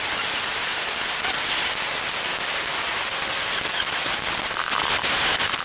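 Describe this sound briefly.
Fast-forwarded woodland ambience.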